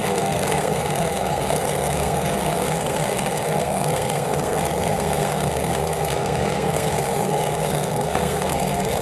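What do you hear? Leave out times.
Stick (SMAW) welding arc of a 1/8-inch E6010 electrode at about 85 amps, running a combined hot-and-fill pass uphill around a pipe joint. The arc noise is steady and unbroken throughout.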